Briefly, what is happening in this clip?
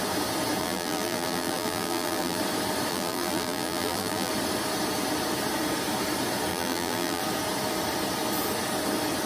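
Vacuum cleaner motor running steadily.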